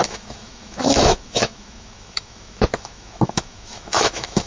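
Hands struggling to open a sealed cardboard mailer envelope: a string of short paper rustles and scrapes, the longest about a second in.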